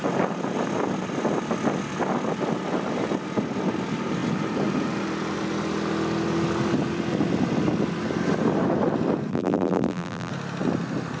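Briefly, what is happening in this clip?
Motorbike riding along at speed, its engine running under a constant rush of wind, with irregular buffeting on the microphone.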